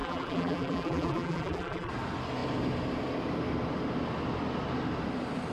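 Motor vehicle engine running close by: a steady low hum over loud road noise, which drops off suddenly at the end.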